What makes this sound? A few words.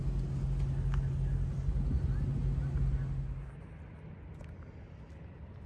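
car engine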